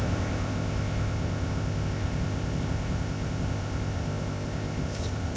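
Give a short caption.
Steady low background rumble.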